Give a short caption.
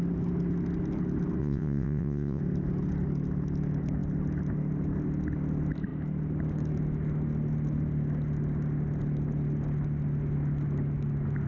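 Ducati Monster S2R's air-cooled L-twin engine running steadily at highway cruising speed.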